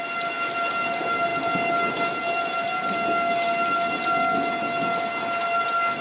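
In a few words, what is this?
warning siren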